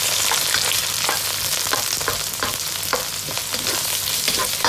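Chopped onion sizzling in hot cooking oil in a pan, with a utensil scraping and knocking against the pan about twice a second as the onion is stirred.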